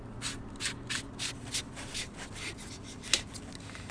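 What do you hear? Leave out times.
Hard plastic parts of a battery-powered LED navigation light rubbing and clicking as they are twisted together in the hands.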